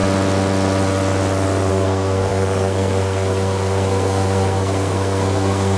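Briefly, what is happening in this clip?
Engine and propeller of a Titan Tornado II light experimental aircraft running steadily in cruise flight, heard from inside the cockpit: a low, even drone with a stack of overtones.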